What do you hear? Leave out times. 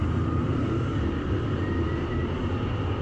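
Dirt modified race car's V8 engine running steadily at speed on a dirt oval, heard loud from an in-car camera.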